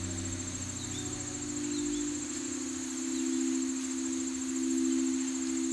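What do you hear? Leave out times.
A steady chorus of crickets trilling at a high pitch.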